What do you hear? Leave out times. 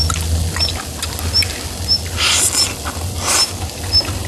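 Close-miked eating sounds of grilled clams: wet chewing and slurping, with sharp clicks of wooden chopsticks.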